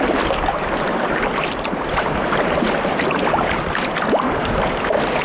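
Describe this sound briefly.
Water splashing and sloshing around a sea kayak under way in lively waves: paddle blades dipping and waves slapping the hull in irregular splashes over a continuous wash of water.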